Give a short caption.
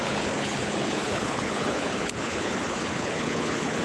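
Shallow rocky stream running over stones: a constant, steady rush of water.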